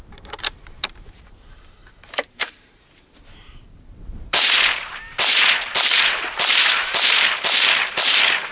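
Henry AR-7 semi-automatic .22 LR survival rifle: a few sharp metallic clicks, then about four and a half seconds in eight rapid shots at roughly two a second. Every shot fires and cycles without a stoppage, here with CCI Stinger hyper-velocity ammunition.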